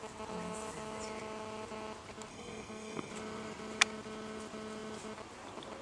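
A faint, steady buzzing hum holding one pitch throughout, with a single sharp click about four seconds in.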